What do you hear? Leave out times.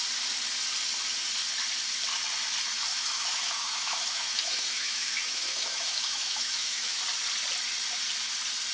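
Water from a garden hose running into a plastic-lined tank.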